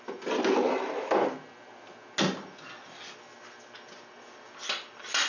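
Metal bar clamps being loosened and taken off a chair after the epoxy has set: a rattling slide of the clamp jaws about half a second in, then four sharp metal clacks as the clamps come loose and are set down.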